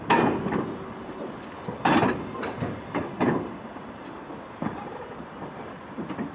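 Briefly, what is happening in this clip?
Old DR1A diesel-multiple-unit cars rolling slowly past on worn track: irregular sharp metallic clanks and bangs from the wheels and couplings, some with a brief ringing.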